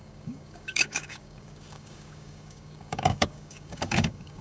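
Car driving, its engine a steady low hum heard from inside the cabin. Clusters of sharp knocks and rattles come about a second in, around three seconds in and just after four seconds.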